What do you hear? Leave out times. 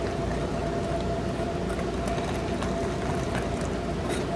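Wire whisk stirring flour into a milk-and-egg batter in a glass bowl, with faint irregular clicks of the wires against the glass over a steady background hum.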